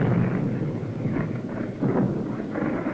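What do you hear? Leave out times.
Artillery shells exploding in a low, continuous rumble.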